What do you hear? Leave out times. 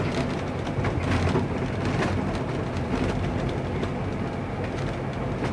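Vehicle driving over a rough, heavily asphalt-patched road, heard from inside the cabin.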